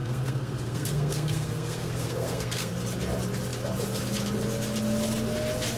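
Running noise inside an E257-series electric express train car: several whining tones from the traction motors rise slowly in pitch as the train gathers speed, over a steady low hum, with scattered faint clicks.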